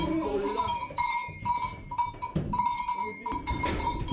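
Billy goats bleating as they come off a livestock trailer, with a call near the start and another near the end, and a few sharp knocks of hooves on the trailer floor. A steady high ringing tone at one pitch runs behind them.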